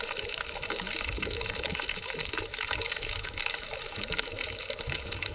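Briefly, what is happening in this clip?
Water rushing and bubbling around a camera held underwater while snorkeling, a steady muffled wash.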